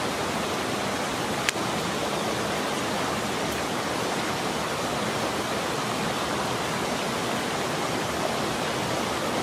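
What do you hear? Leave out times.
Headwater mountain stream rushing steadily, with a few isolated sharp clicks.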